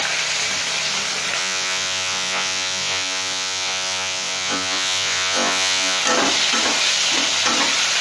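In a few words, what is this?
frying onions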